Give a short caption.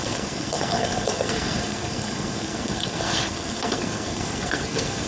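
Scattered clicks from a laptop keyboard and mouse: about eight irregular taps.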